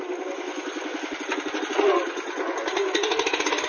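Mini tractor's small engine running under load while its rotary weeder churns through the soil. A fast, even pulsing grows louder about three seconds in.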